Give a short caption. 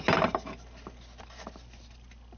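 Tools and parts being handled on a workbench.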